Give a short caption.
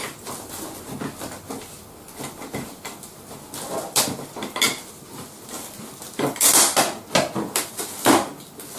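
Utility knife cutting through packing tape along the seam of a cardboard box: irregular scratchy scrapes and sharp clicks.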